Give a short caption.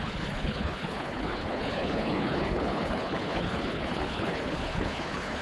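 Seawater washing and wind buffeting the microphone, a steady rushing noise that swells and eases now and then.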